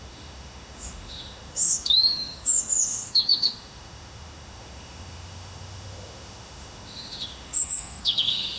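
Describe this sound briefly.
European robin singing.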